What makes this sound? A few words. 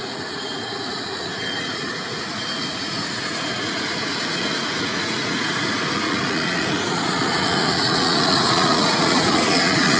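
steam train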